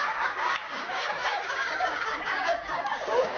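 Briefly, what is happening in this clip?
Several people laughing and chattering over one another, with no clear words.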